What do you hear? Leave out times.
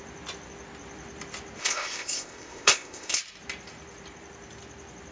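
Steel horseshoes, chain links and a ring clinking and rattling against a steel welding table as the horseshoe puzzle is handled, in a few scattered clicks and a short rattle.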